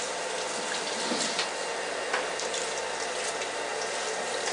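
Water running and sloshing in a basin as whole raw ducks are rinsed and turned over by hand, with a few sharper splashes.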